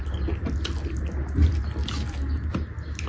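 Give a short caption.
A person chewing beef curry close to the microphone, with many irregular wet mouth clicks, over a steady low hum.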